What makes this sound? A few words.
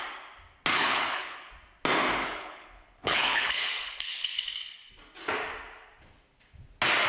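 hatchet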